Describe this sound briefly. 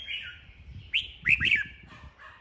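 Red-whiskered bulbul singing.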